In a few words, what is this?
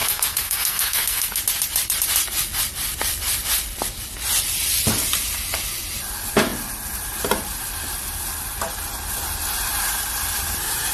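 gas stove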